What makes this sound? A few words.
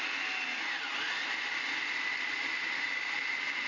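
food processor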